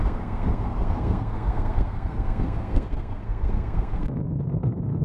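Wind rush and road noise on a Kawasaki Versys 1000 at motorway speed, with the engine a steady drone underneath. About four seconds in the hiss cuts off sharply, leaving a duller, lower engine hum.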